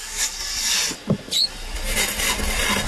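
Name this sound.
wood scraping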